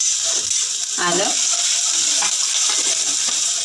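Chopped garlic and green chillies sizzling in a little hot oil in a steel pot, a steady hiss, with a metal ladle clicking and scraping against the pot as they are stirred.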